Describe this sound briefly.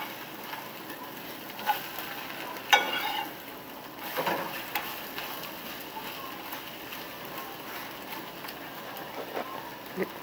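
Corn tortilla pieces and egg sizzling in a hot oiled cast-iron skillet as the egg cooks through, with a steady frying hiss.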